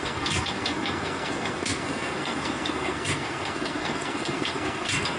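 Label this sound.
dough handling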